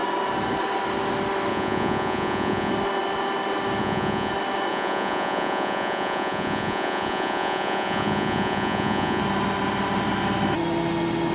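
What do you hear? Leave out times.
A loud, steady machine drone with several held humming tones, shifting suddenly in pitch and level a few times.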